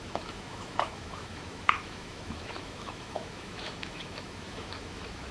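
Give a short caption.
Close-miked eating of crunchy food. Faint mouth clicks come first.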